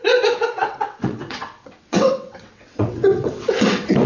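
A man gagging and retching over a bowl, his gag reflex set off by a foul-tasting jellybean, in irregular throaty heaves with a short pause in the middle. Another man laughs alongside.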